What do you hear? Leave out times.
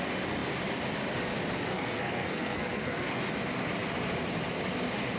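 Copper-aluminium radiator recycling line running: a steady, dense machine noise of crushing, separating and conveying equipment, with a faint low hum under it and no breaks.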